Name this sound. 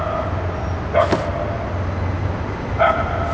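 dog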